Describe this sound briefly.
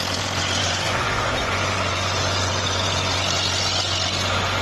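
Farmtrac 60 tractor's diesel engine running under load, hauling a trolley loaded with paddy out of a soft harvested field.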